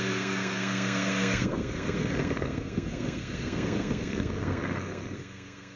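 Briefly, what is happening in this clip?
Lasko box fan running with a steady motor hum and air rush.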